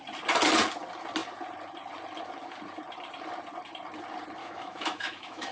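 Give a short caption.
Drivetrain of a Planet X Exocet time-trial bike being turned over by hand, chain and gears running steadily.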